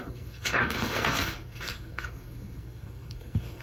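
Page of a paperback picture book being turned by hand: two short, soft paper rustles in the first second and a half, then a couple of faint ticks.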